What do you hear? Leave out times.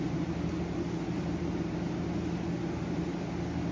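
A steady low machine hum over a constant hiss.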